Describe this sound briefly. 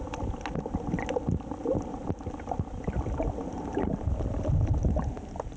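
Underwater sound picked up by a snorkeler's camera: muffled gurgling and sloshing of water with scattered bubble clicks, over a steady low hum.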